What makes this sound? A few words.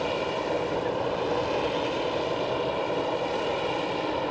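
turboprop engine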